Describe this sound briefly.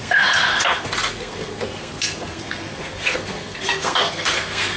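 Salad servers and cutlery clinking and knocking against a ceramic salad bowl and plate while salad is served: a series of irregular clinks.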